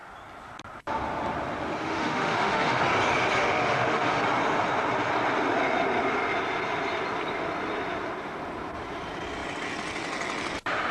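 Train passing close by: a steady rushing rumble of wheels on rails that starts suddenly about a second in, after a short faint stretch, and swells to its loudest soon after. It drops out for an instant near the end and then carries on.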